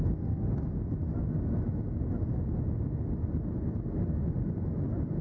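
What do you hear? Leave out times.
Cabin noise of a Boeing 737-900ER under takeoff thrust, heard from a window seat over the wing: its CFM56-7B turbofans and the airflow make a loud, steady, deep roar through the takeoff roll and climb-out.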